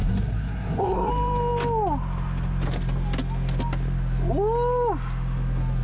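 A Honda K24A inline-four swapped into a 2004 Honda Element catches and settles into a steady idle. Two short squeals rise and fall in pitch over it, one about half a second in and another about four and a half seconds in.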